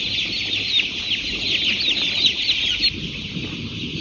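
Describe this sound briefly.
A flock of young chicks peeping continuously: a dense, high-pitched chorus of many overlapping calls.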